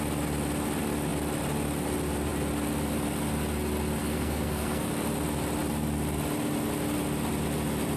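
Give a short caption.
Light propeller aircraft's piston engine running steadily in flight, a constant loud drone with several even low tones.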